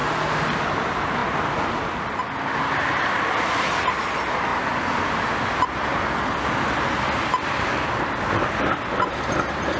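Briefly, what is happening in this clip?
Steady road traffic: cars passing through a busy intersection, with a few short clicks and rattles scattered through it.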